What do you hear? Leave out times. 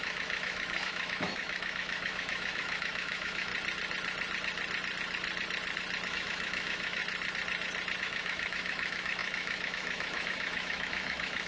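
Band sawmill running steadily without cutting, a loud mechanical drone with a fast, even pulsing.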